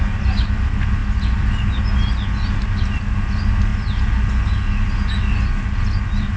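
Diesel railcar idling at a standstill, a steady low hum, with many small birds chirping sharply over it.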